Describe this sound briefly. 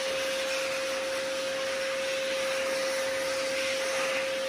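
World Dryer VERDEdri high-speed hand dryer starting up as a hand goes under it.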